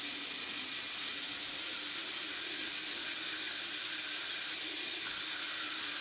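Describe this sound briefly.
Compressed-air-driven Vacula vacuum tool hissing steadily as it sucks brake fluid out of a master cylinder reservoir through a tube.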